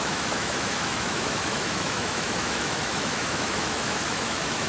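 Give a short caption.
Mountain stream flowing: a steady, even rush of water that does not change.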